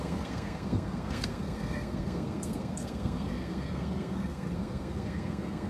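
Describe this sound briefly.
Steady low rumble of road and traffic noise heard from inside a car's cabin as it drives through city streets.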